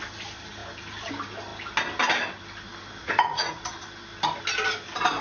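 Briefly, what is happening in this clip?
Dishes and pots clinking and clattering at a kitchen sink while they are rinsed under a running tap.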